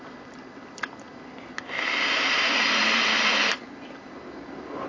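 A puff on a Geek Vape Aegis Boost pod mod, its coil firing at 25 watts: a click, then a steady airy hiss of air drawn through the pod for about two seconds, which cuts off suddenly.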